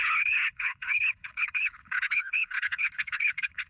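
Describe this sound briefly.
A dense, continuous chorus of duck calls, many quick repeated calls overlapping.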